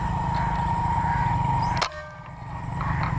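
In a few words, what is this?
rifle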